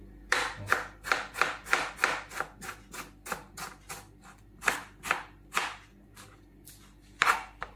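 Kitchen knife slicing through tomatoes and knocking on a plastic cutting board: a quick, even series of cuts, about three to four a second for some six seconds, then a pause and a couple more cuts near the end.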